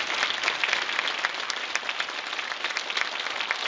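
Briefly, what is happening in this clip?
Concert audience applauding.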